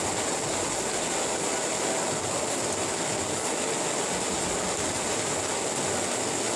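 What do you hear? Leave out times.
Water churning steadily through a glass dab rig as a long hit is drawn through it.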